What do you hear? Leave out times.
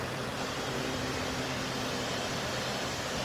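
Trains standing at a station platform: a steady rushing noise of running equipment.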